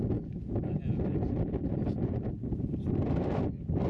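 Wind buffeting the camera microphone: a loud, low rumble that rises and falls in gusts.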